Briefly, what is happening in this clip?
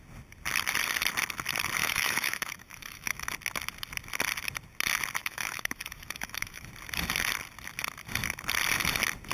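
Storm wind and rain buffeting a GoPro's waterproof housing.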